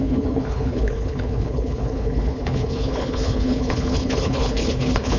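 Electric pottery wheel running with a steady hum while wet clay is centered by hand on the spinning wheel head, with a soft watery sound from the clay.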